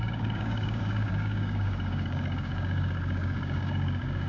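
Small boat's outboard motor idling, a steady low hum.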